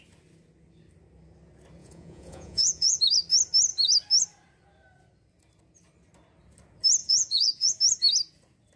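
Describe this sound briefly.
Cinereous tit (gelatik wingko) singing.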